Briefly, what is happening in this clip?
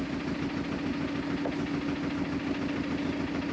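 Small fishing boat's engine running steadily under way, a constant hum with a fast even beat.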